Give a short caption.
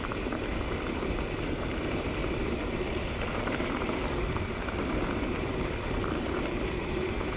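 Mountain bike riding over a dirt and gravel trail, heard from a point-of-view action camera: a steady rumble of tyres and wind buffeting the microphone, with a few sharp clicks and rattles from the bike.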